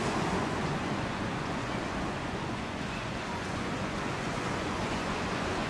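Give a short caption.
Rough estuary water with waves breaking and washing in the surf, and strong wind blowing across the microphone.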